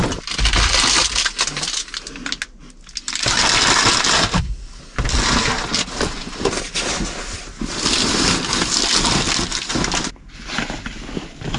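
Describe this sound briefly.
Rustling and crinkling of a nylon hiking backpack and a plastic water bottle being handled and packed, going on and off with short pauses.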